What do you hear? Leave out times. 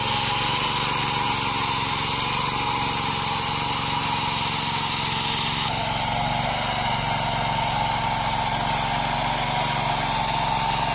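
Small single-cylinder engine of a 7 hp mini power tiller running steadily.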